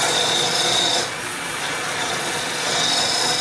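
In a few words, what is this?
wood lathe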